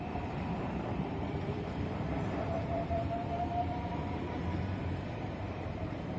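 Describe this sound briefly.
SMRT C151 electric metro train accelerating away from a station on an elevated track.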